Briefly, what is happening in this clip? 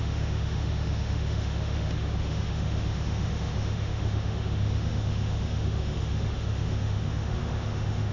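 C-130J Super Hercules turboprop engines droning steadily at a distance.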